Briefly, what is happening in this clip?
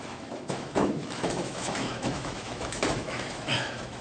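Light-contact martial arts sparring: irregular sharp slaps and thuds of hands striking and blocking and shoes moving on the mats, coming in scattered flurries, with low voices in the room.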